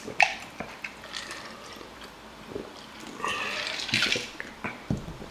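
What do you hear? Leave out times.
Close-miked wet eating sounds of boiled crawfish being peeled and sucked: scattered shell clicks, slurps and smacks, with sips from a drink.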